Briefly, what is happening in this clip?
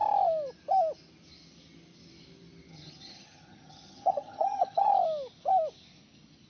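Spotted dove cooing: seven phrases, each of three or four low notes.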